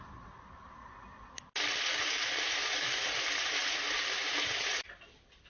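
Chopped tomato, tuna and garlic sizzling in hot oil in a frying pan: a steady sizzle of about three seconds that starts and stops abruptly, the loudest sound here.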